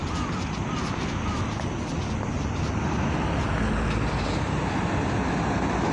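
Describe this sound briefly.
Wind noise on the microphone over the steady hum of road traffic.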